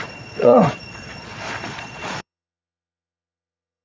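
A person's short vocal cry just under a second in, amid the scuffle. Faint outdoor background with a steady high thin tone follows, and the sound cuts off to dead silence about two and a half seconds in.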